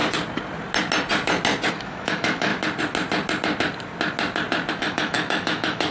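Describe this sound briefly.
Small hammer striking a thin silver strip on a steel bench block.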